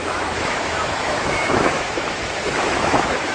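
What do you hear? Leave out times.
Small waves lapping and washing on a lake shore, a steady wash of water noise, with wind buffeting the microphone.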